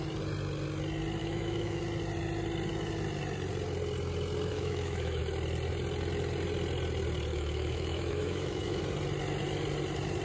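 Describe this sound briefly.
VST Zetor 5011 tractor's three-cylinder diesel engine running steadily under load while pulling a tine cultivator through dry field soil. Its pitch wavers slightly a few times.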